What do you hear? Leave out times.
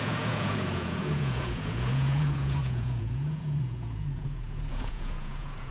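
Maruti Suzuki Gypsy 4×4's engine revving hard under load as it pulls off and climbs a steep dirt mound.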